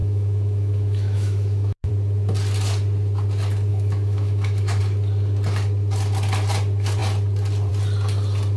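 Irregular rustling and light clatter of hands working at a kitchen counter, over a steady low hum. The sound cuts out for an instant about one and a half seconds in.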